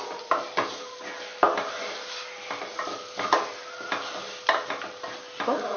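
A wooden spatula stirring and scraping a spice masala in the body of a pressure cooker, with the oil sizzling underneath and irregular knocks of the spatula against the pot. The spice powders are being fried in the masala until their raw smell goes.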